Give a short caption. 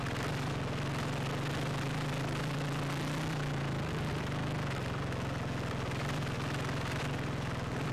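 Dirt bike engine running steadily under the rider, heard from a helmet-mounted camera with a heavy rush of wind noise.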